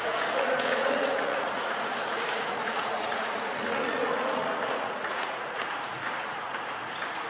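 Table tennis balls being hit at several tables at once: a steady, irregular scatter of light clicks of the ball off paddles and tabletops, some with a short high ring, in a large hall.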